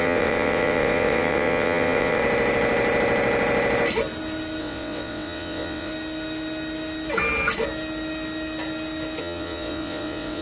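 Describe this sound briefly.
3D printer's stepper motors humming steadily with several pitched tones.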